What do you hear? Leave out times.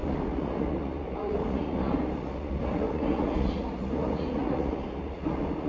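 Seoul Metro Line 9 subway train running between stations, heard from inside the car: a steady rumble of wheels on the rails and the traction motors, with a faint high whine on and off.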